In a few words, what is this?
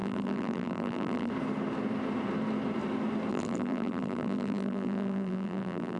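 bus engine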